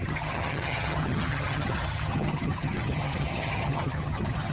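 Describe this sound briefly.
Wind buffeting the microphone in a gusty low rumble, over small waves lapping and washing on a pebble shore.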